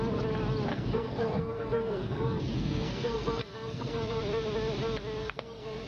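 A continuous buzzing drone, wavering slightly in pitch, with a steady hiss that grows stronger about two and a half seconds in.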